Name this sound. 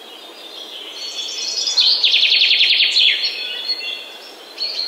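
bird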